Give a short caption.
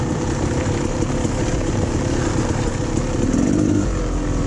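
Single-cylinder enduro dirt bike engine being ridden along a rough trail.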